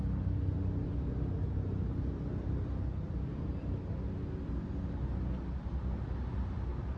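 Steady low motor rumble with a faint hum.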